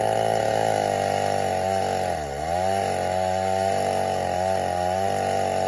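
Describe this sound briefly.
Chainsaw mounted in an Alaskan mill running at full throttle while ripping lengthwise through an oak stump.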